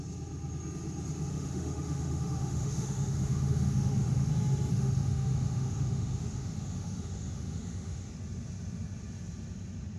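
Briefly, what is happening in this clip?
Union Pacific C44ACCTE and C45ACCTE diesel locomotives of a mixed freight train passing close by, heard from inside a car.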